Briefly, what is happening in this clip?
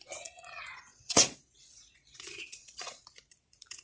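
Steel utensils knocking and scraping against steel plates as thick, sticky besan barfi mixture is emptied from a steel pot and spread with a spoon, with about five sharp metallic knocks spread through and softer scraping between them.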